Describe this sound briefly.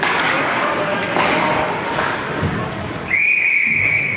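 Ice hockey rink sounds.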